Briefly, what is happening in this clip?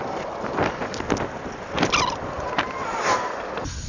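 Wind buffeting the microphone.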